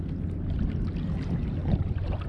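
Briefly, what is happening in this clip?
Steady wind buffeting the microphone, with light water noise around a kayak.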